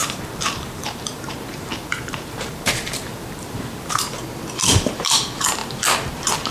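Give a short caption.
A person chewing crunchy food.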